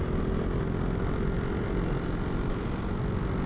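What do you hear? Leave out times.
KTM Duke 200's single-cylinder engine and exhaust running at a steady cruise, heard from on the moving motorcycle, its note holding an even pitch.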